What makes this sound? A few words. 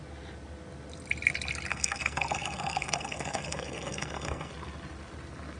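pouring drink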